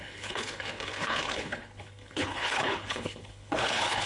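Clear plastic wrapping crinkling in several short bursts as it is pulled off a hand warmer.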